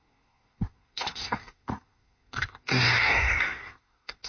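Handling noise as a gear shifter assembly is picked up and moved: a few scattered clicks and light knocks, and a longer rustling scrape about two and a half seconds in.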